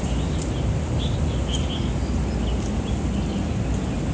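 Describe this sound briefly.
Outdoor ambient noise: a steady low rumble.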